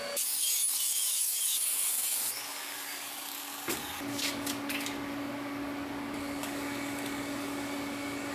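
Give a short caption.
TIG welding arc on steel, buzzing and hissing steadily.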